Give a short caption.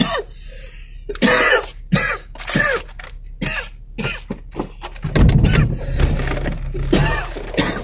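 A person coughing and clearing the throat in a series of short bursts.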